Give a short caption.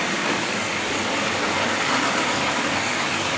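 Tri-ang 00 gauge model trains running on the track: the steady running noise of the locomotives' small electric motors and metal wheels on the rails, with no real change in level.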